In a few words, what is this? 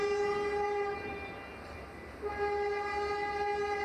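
locomotive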